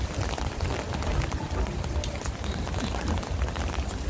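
Rain falling, with many short, sharp drop ticks scattered through a steady hiss over a low rumble.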